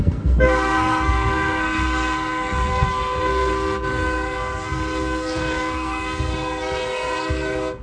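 A vehicle's multi-tone air horn sounds one long, steady chord, starting about half a second in and cutting off about seven seconds later, over a low rumble.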